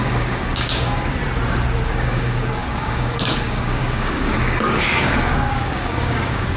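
Three faint clicks over a low steady hum, about one, three and a half and five seconds in; the last is the loudest, with a short dull thump under it.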